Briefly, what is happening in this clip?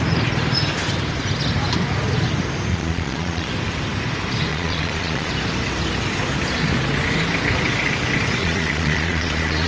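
Street traffic.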